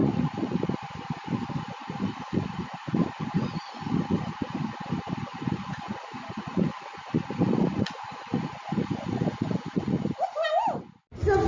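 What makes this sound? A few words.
room noise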